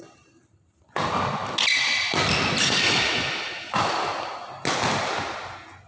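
Badminton rally: a quick run of about six sharp racket hits on the shuttlecock, starting about a second in, each ringing out with a long echo in the large hall.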